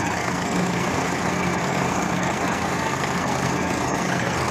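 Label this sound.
diesel engine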